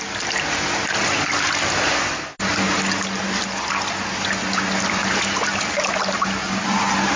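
Water trickling and splashing, with many small sharp drips and plops over a steady low hum. The sound cuts out completely for a moment about two and a half seconds in.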